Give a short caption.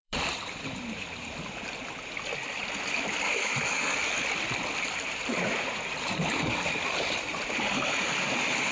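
Calm Black Sea waves lapping and washing around shoreline rocks, rising and falling in gentle swells.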